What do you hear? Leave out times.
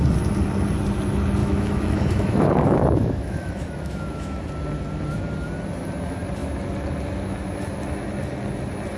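Wind noise on the microphone and tyre rumble from a ride on an iNMOTION V8 electric unicycle, with a faint whine from its 800 W wheel-hub motor that rises and falls in pitch with speed.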